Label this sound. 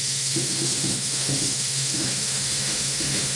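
faucet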